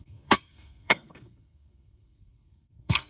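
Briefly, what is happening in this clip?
Steel head of a Cold Steel Frontier Hawk tomahawk striking a wooden log.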